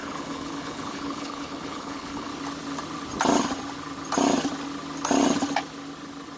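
Stihl MS 290 two-stroke chainsaw running at idle, revved briefly three times about a second apart beginning midway.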